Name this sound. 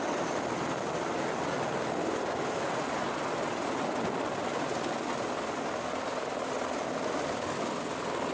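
tiltrotor aircraft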